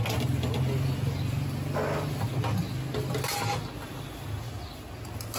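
A steady low mechanical hum with several short metal clinks and scrapes on top. The clinks come from a steel plate lid lying on the rice in a large steel cooking pot, which is scraped and lifted off with a ladle near the end. The hum drops in level about three and a half seconds in.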